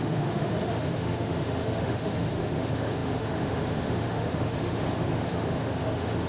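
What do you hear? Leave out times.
John Deere 330 combine harvester running steadily while threshing, a constant low engine hum under the even noise of the machine working.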